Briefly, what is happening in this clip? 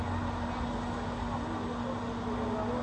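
Airliner engines running, a loud steady noise with a constant hum.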